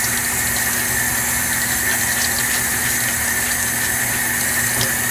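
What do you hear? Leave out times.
Tap water running steadily from a faucet into a stainless steel sink and down the drain.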